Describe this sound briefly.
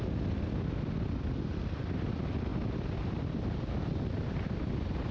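Steady rush of riding wind on the microphone of a Yamaha Tracer 7 motorcycle under way, mixed with its 689 cc parallel-twin engine running, a deep even noise with no sudden changes.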